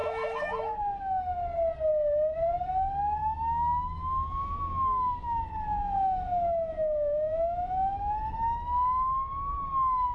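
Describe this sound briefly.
Fire-service emergency siren on a Peugeot Boxer light rescue vehicle, heard from inside the cab while driving on emergency signals. It begins as a fast warble.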